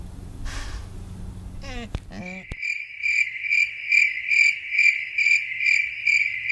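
Cricket chirping in an even rhythm, about two chirps a second, heard clean from about three seconds in. Before it there is low outdoor background noise and a brief run of quick rising squeaks.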